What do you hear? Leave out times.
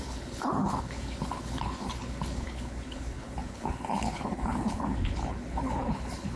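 Maltese dog eating dry kibble from a stainless steel bowl: scattered crunching and small clicks of the food and bowl.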